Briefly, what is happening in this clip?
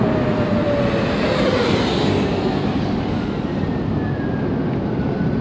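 Street traffic noise.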